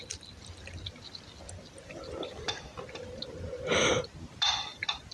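Thick peanut paste being tipped and scraped from a bowl into a pot of chicken in tomato sauce: soft wet plops and squelches. A few light clicks of a metal slotted spoon against the bowl and pot, the loudest wet sound about three and a half seconds in.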